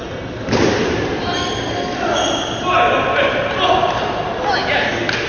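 Table tennis rally: the plastic ball clicking off the rackets and bouncing on the table.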